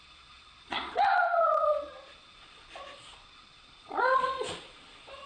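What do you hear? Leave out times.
Small dog howling to beg for her ball.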